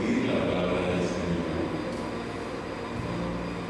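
A man's voice over a PA system in a large hall, with a pause in the middle, over a steady low drone.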